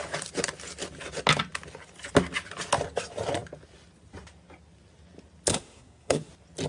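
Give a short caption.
Hands squeezing and kneading fluffy pink slime in a tub, with soft sticky clicks and squelches.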